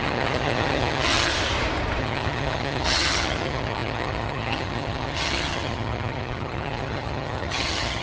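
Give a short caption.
Class 37 diesel-electric locomotive running light engine, its English Electric V12 diesel engine running steadily as it passes, with the sound of its wheels on the track.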